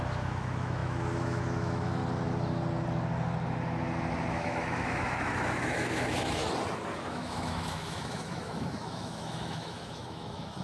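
An engine droning steadily with a hum of several tones. It swells to its loudest about six seconds in, then fades away, leaving a softer rushing noise.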